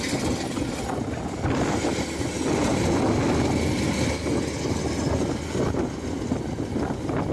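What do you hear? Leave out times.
Thai-built 105-model rice combine harvester running while it cuts and threshes standing rice, its engine and threshing machinery making a steady, loud mechanical din.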